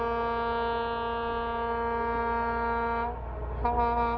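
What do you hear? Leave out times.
2M62U diesel locomotive approaching with a steady low engine rumble.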